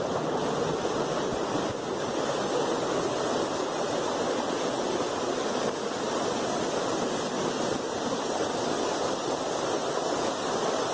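Small waterfall pouring over rock close by: a loud, steady rush of falling water.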